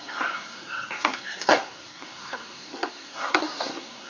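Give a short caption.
Irregular hard clicks and knocks from handling an airsoft pistol and its accessories on a table.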